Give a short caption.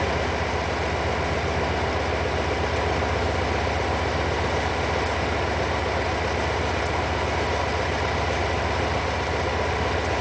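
Twin Cummins KTA-50L diesel engines of a GE CM22-7i (GEA) diesel-electric locomotive running steadily with the locomotive standing still: a constant loud engine sound with a fast low throb.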